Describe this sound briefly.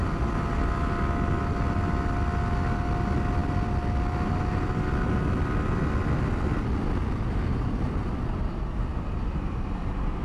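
Yamaha R15's single-cylinder engine running at highway speed in sixth gear, under heavy wind noise on the microphone.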